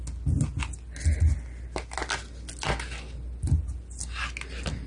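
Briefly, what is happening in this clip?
Scattered small crackles and rustles of a sheet of thin foam adhesive dots being handled, with the dots peeled from their backing and pressed onto the back of a cardstock sticker.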